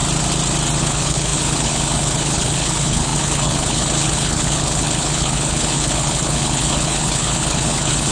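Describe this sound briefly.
Small engine of a well-drilling rig running steadily at constant speed, driving the drill pipe as the well is bored.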